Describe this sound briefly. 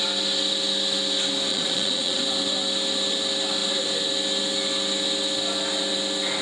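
Extrusion blow molding machine running with a steady hum and constant hissing.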